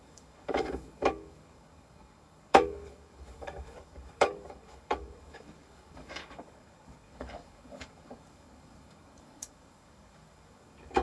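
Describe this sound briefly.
Scattered clicks, taps and knocks of an air fryer's plastic and metal parts being handled and fitted back together during reassembly.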